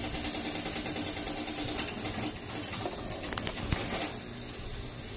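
Small homemade spinning top whirring on a tile floor with a steady hum, which stops about four seconds in.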